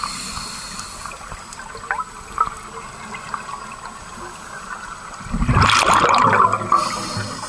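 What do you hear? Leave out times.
Scuba diver breathing through a regulator underwater.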